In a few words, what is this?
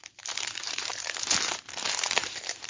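plastic bag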